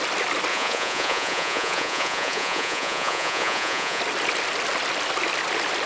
creek in the mountains north of Estepona, Andalucia, Spain
Estepona, Spain, 31 March 2011